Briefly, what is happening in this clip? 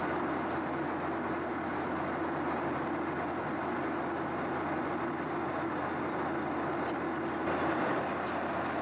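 Steady cabin noise of a Boeing 737-800 in flight at altitude, heard inside the cabin from a window seat: the drone of its CFM56-7B turbofan engines mixed with the rush of air along the fuselage.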